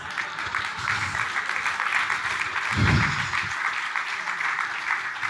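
Audience applauding: a steady patter of many hands clapping, with a short vocal sound about two and a half seconds in.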